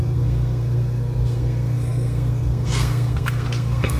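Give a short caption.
A steady low hum.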